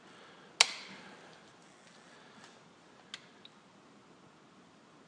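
One sharp knock with a short ringing decay about half a second in, then two faint clicks, over quiet room tone.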